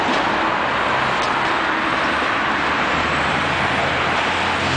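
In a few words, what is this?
traffic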